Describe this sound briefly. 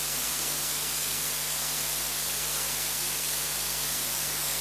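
Steady hiss, strongest in the treble, with a low steady hum underneath; nothing changes over the whole stretch.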